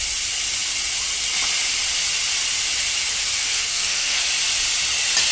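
Chopped onions sizzling in hot oil in a stainless-steel kadhai: a steady frying hiss, with a light click near the end.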